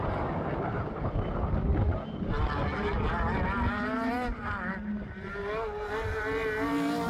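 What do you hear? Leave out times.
Sprint car's engine under hard acceleration, its note climbing in steps as it changes up through the gears.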